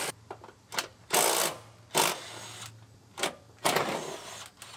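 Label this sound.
power wrench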